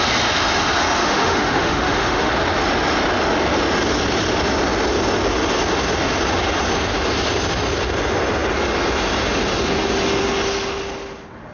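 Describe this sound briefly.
Jet airliner engines, loud and close.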